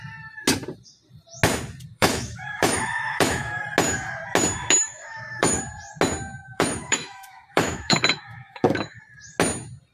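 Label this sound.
hammer on anvil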